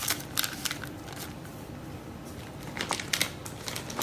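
Clear plastic bags holding wax melts crinkling as they are handled and set down on a countertop: a few short crinkles near the start and again about three seconds in.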